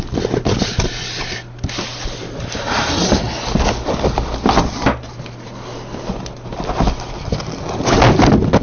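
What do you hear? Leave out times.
A cardboard shipping case being opened and handled by hand: flaps scraping and crackling, with frequent sharp knocks and rustles of the cardboard boxes inside. A steady low hum runs underneath.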